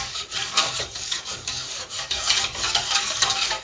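Wire whisk stirring a roux-and-chicken-stock white sauce as it thickens in a stainless steel saucepan, the wires scraping and clicking against the metal in quick repeated strokes.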